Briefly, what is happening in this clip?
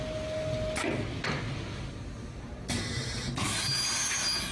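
Vacuum blood collection tube assembly machine running.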